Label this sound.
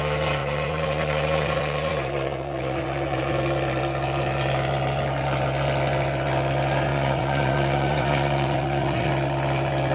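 fogging machine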